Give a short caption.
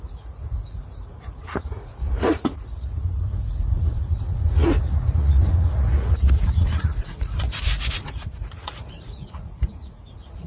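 Paintbrush stroking paint onto a cement siding board, a soft rubbing sound, with scattered light clicks and a low rumble underneath.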